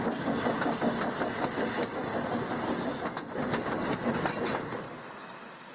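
Narrow-gauge railway carriages rolling past close by, their wheels clattering and clicking over the rail joints. About five and a half seconds in this gives way to a much quieter, steadier sound, with a short hiss near the end.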